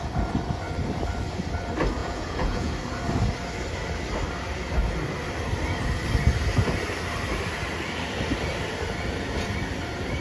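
Hiroden 3700-series articulated tram passing close by: a steady rumble of wheels on the rails, with a single sharp knock about two seconds in.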